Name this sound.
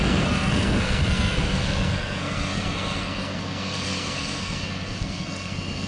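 tractor engine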